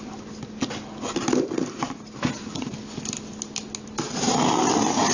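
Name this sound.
box cutter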